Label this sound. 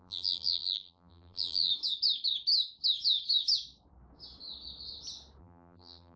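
white-eye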